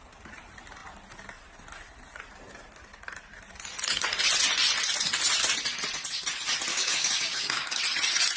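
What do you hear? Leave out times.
Dominoes toppling one after another in a long chain, a fast dense clatter of small clicks.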